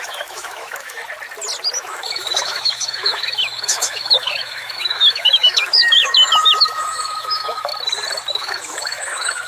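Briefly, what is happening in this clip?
Nature soundscape: birds chirping in two quick flurries, over a steady high pulsing trill and the hiss of trickling water.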